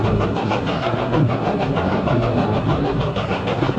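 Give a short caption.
Steam locomotive 520, a South Australian Railways broad-gauge 4-8-4, working a heavy train: a steady, loud mix of exhaust beat and carriage wheels on the rails, with a fast, even pulse, heard from an open carriage window.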